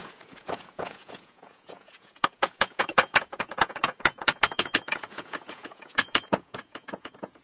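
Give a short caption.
A long-handled tool striking and crushing small stones on a packed-earth floor.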